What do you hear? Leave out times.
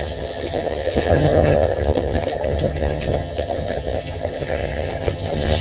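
Muffled water noise picked up by a camera underwater, a steady gurgling wash with a low rumble and a few sharp knocks.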